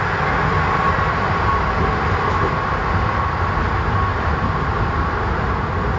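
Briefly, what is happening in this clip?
MDmot 3017 diesel multiple unit running along the line: a steady mix of diesel engine and wheel-on-rail rumble, with a continuous whine.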